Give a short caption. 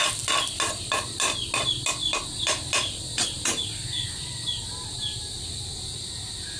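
Pancake sizzling in a nonstick pan while a plastic spatula scrapes and taps against the pan in quick runs of strokes, loosening and turning the pancake.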